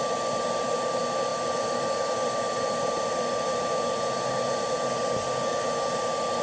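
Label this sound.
vacuum cleaner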